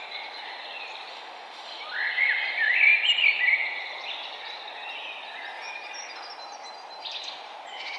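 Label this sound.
birds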